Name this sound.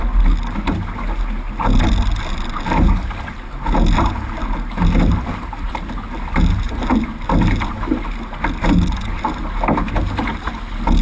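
canoe paddling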